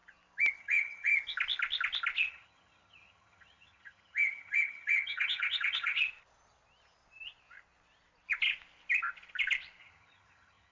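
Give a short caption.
A songbird singing.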